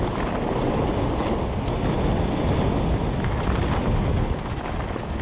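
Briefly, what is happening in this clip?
Wind rushing over a helmet-mounted camera's microphone and bicycle tyres rolling over a dirt trail on a fast downhill mountain-bike descent. Frequent sharp clacks and rattles come from the bike over bumps.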